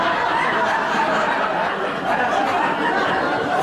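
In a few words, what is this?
audience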